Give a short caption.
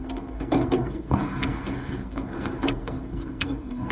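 Irregular small metallic clicks and scrapes of a screwdriver tightening the terminal screws of an immersion heater's thermostat.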